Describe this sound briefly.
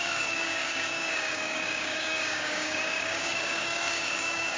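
Drill-driven wire wheel brushing rust off a steel brake back shield: the drill motor whines steadily under the scratching of the wire bristles on the metal.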